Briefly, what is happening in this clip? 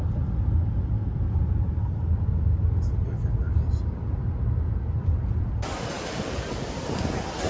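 Steady low road rumble inside a moving car's cabin.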